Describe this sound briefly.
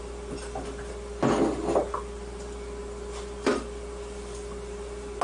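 Dishes handled on a kitchen counter: bowls knocking and clinking as chopped bell peppers are tipped into a container of vegetables.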